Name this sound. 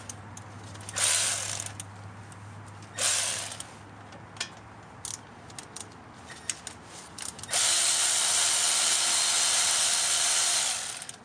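power ratchet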